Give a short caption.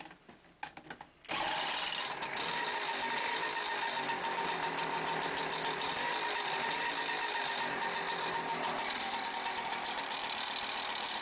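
Peugeot 103 moped's 50 cc two-stroke single-cylinder engine being started: a few clicks.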